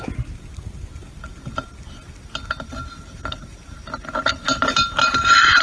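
Steel bolt and nut sliding and clinking in a T-slot of an aluminum slide table. A few light scattered clicks at first, then a quick run of louder, ringing metallic clinks near the end.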